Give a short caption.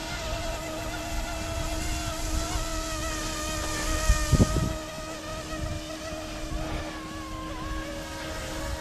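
Electric motors and rotors of a small YXZNRC F09-S UH-60-style RC helicopter whining in flight: a buzz of several held tones that shift slightly in pitch.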